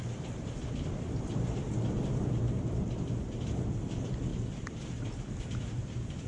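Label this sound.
thunder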